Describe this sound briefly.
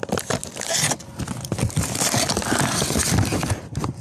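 LG front-loading washing machine filling, water spraying into the drum with a faint steady hiss. Over it come loud bursts of crackling rustle.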